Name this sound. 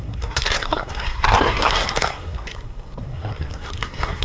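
water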